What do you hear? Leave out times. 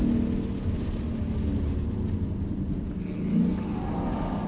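Ford Mustang Mach 1 engine under hard track acceleration.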